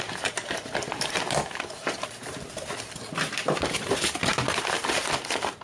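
Newspaper packing rustling and crinkling in a cardboard box, with many small clicks and knocks as aircraft circuit breakers are handled and moved against each other.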